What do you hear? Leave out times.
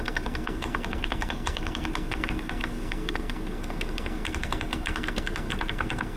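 Discipline 65 mechanical keyboard in a wooden case, fitted with 67 g T1 tactile switches, being typed on: a dense run of individual keystroke clacks, including spacebar and modifier presses, with a few brief pauses.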